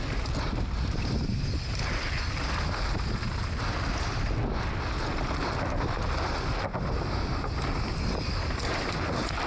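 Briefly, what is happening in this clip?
Wind buffeting a helmet-mounted camera's microphone during a fast mountain-bike descent, over the rush of knobby tyres on dry dirt and loose gravel, with frequent small clicks and rattles from the bike.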